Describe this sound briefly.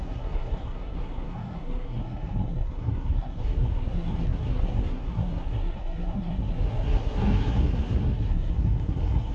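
Airflow rushing over the microphone of a hang glider in flight: steady, loud wind noise, with a faint high tone that wavers slightly in pitch throughout.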